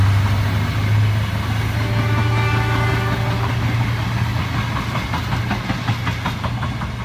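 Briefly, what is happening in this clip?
A diesel-hauled Queensland Rail long-distance passenger train passing close by.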